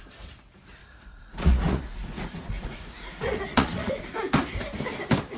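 Children roughhousing on beds and a beanbag: after a quiet start, a heavy thump about a second in, then scattered bumps and knocks mixed with snatches of children's voices and laughter.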